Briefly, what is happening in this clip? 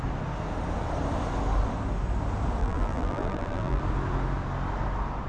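Steady road and wind noise from a car driving at speed.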